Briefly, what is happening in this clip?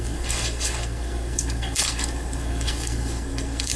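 Hands trimming leafy greens with a knife at a kitchen sink: scattered small clicks and snaps over a low steady hum.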